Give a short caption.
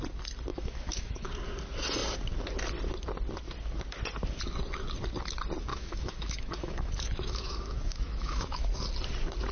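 Close-miked eating sounds: wet bites and chewing of fresh strawberries with whipped cream.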